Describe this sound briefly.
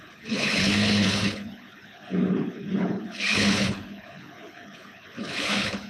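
Sewing machine stitching in four short runs.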